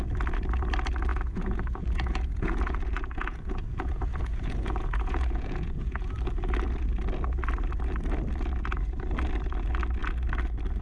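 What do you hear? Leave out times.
Steady low wind rumble on the microphone of a moving mountain bike, with the bike rattling and clicking over a rough grassy track.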